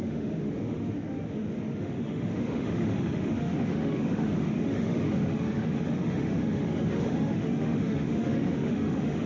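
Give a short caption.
Steady cabin roar of an Airbus A319 in climb, heard from inside the passenger cabin: a deep, even rushing of engine and airflow.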